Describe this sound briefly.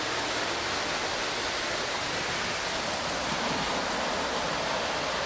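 O gauge electric model trains running on three-rail track: a steady rolling rumble and whirr of wheels and motors.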